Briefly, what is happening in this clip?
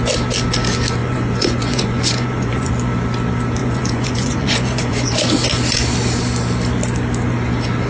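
Kitchen knife cutting rabbit meat off the bone on a cutting board.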